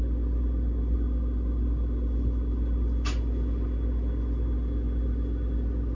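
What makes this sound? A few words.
rumble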